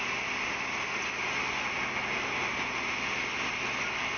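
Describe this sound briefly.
Sawmill headsaw machinery running steadily, a constant mechanical hum with a hiss over it and no break or change.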